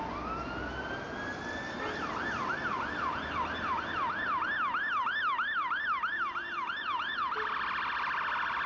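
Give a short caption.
Sirens of a fire engine convoy and its police escort responding.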